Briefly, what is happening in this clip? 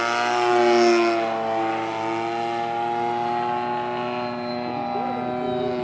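Gas engine and propeller of a radio-control aerobatic plane, a DLE-35RA single-cylinder two-stroke, buzzing in flight.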